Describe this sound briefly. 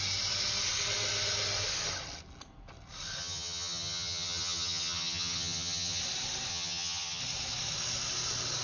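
Z-scale model F7 diesel locomotive running on the track: its tiny motor and wheels make a steady whirring hiss.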